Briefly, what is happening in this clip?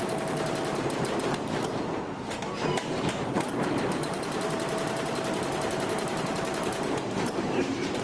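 Jintel multi-head computerized embroidery machine stitching at speed, its needles making a fast, steady rattle.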